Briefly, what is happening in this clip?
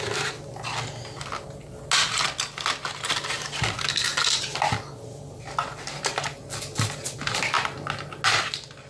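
Toy packaging being handled: cardboard and plastic crinkling, rustling and scraping in irregular bursts as the insert is slid out of the box.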